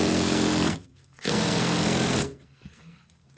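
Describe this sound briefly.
Impact gun with a 14 mm socket on a Toyota Tundra seat-rail bolt. Scattered quiet clicks and handling come first.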